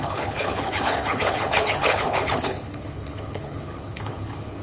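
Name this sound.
spoon stirring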